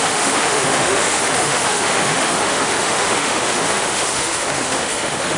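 Heavy rain from a hurricane rain band pouring down steadily in a dense, even hiss, easing slightly near the end.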